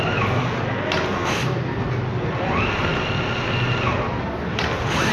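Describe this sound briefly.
Jack automatic pattern sewing machine with a 1200×800 mm bed stitching, running steadily over a low hum.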